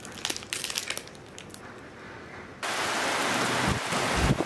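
Plastic protein-bar wrapper crinkling as it is opened, close to the microphone, for about three seconds. Then steady rain starts abruptly and carries on, louder than the wrapper.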